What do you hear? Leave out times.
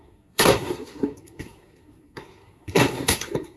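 Rifle fire at an outdoor firing range.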